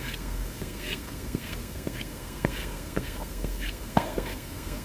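Soft pastel stick scratching on textured pastel paper in short, repeated strokes.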